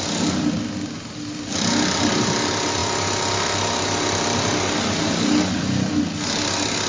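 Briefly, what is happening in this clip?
Heavy-duty mattress flanging machine's high-speed double-needle sewing head running steadily as a thick mattress panel is fed through.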